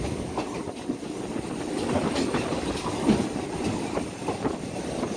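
Passenger train carriage running along the track, heard through an open window: the steady rumble of wheels on rails with irregular clacks and knocks from the running gear.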